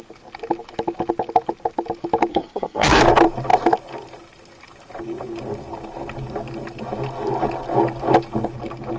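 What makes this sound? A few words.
speargun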